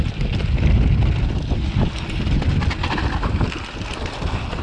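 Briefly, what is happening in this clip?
Wind buffeting the microphone of a camera on a mountain bike riding down a rocky dirt trail, a steady low rumble. Tyres run over stones and the bike rattles, with scattered sharp clicks.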